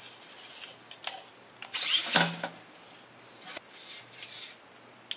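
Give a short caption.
Hobby servo motors of a 3D-printed robot arm whining in short high-pitched bursts as the arm moves and the claw grips.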